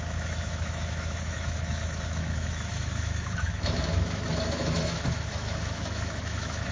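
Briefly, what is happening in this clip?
Stump grinder's gasoline engine idling.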